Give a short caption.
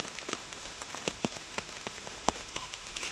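Steady rain falling, with single drops ticking sharply and irregularly on a surface close to the microphone.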